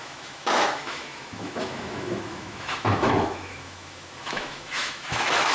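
Two sharp kitchen knocks, about a second and three seconds in, then a rustle of hands handling things near the end.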